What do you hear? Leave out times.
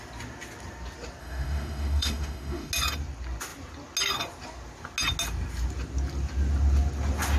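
Metal spoon clinking and scraping against a plate while scooping rice and curry.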